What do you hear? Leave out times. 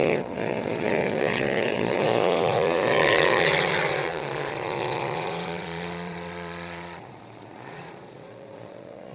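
Racing quad ATV engines revving, their pitch rising and falling as the riders throttle through the turns.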